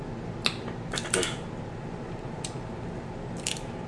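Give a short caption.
Close-up eating sounds from a crab-leg seafood boil: chewing and mouth smacks with scattered sharp clicks and cracks of shell being broken and peeled by hand, over a steady hum.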